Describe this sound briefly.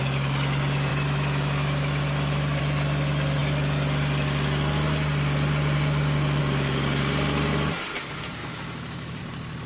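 Toyota Land Cruiser's engine working hard under load through a deep muddy water crossing, held at steady high revs for most of the stretch.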